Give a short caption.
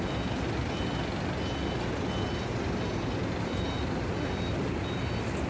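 Steady outdoor vehicle and traffic noise.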